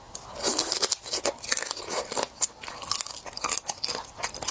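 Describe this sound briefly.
A person eating raw marinated seafood: wet sucking and smacking with crunchy bites and chewing, in irregular bursts with short pauses between them.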